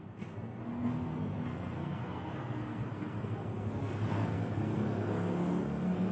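A motor vehicle's engine running close by: a steady hum with rushing noise that swells about a second in and then holds.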